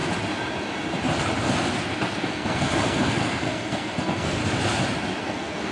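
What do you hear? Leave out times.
Covered hopper cars of a freight grain train rolling past close by.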